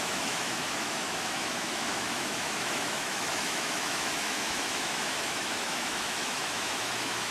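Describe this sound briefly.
A steady, unbroken rushing noise with no distinct events, and a faint steady hum beneath it.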